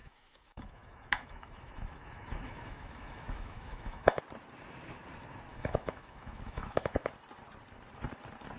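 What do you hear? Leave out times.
Mountain bike (2018 Trek Remedy 9.8) rolling over a dry, rocky dirt trail.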